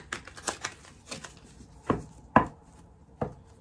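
A deck of cards being shuffled by hand, packets dropped from one hand onto the other, making a run of short card slaps and clicks. The louder slaps come about two, two and a half and three and a half seconds in.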